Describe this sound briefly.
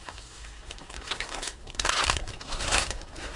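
Plastic packaging crinkling and rustling as a plastic-covered diamond painting canvas and a bundle of bagged drills are handled.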